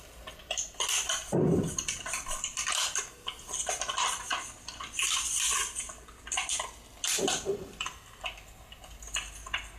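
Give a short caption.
A plastic bag of brownie mix crinkling and rustling as it is opened and emptied into a glass bowl, with many quick crackles and scattered clicks and taps.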